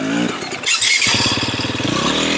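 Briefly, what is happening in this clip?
Single-cylinder two-stroke dirt bike engine, a Husqvarna TE300, revving up and down under changing throttle while the bike is ridden over rough trail.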